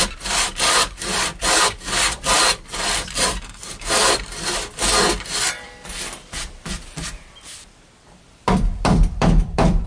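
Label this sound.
hand saw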